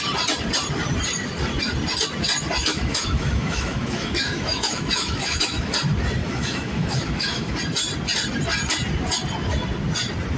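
R211A subway train rolling past the platform: a steady rumble with rapid, irregular clicking and clacking of the wheels on the rails.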